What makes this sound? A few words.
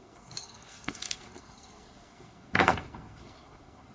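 cat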